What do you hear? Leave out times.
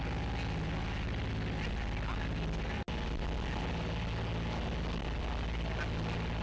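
A small boat's engine running steadily.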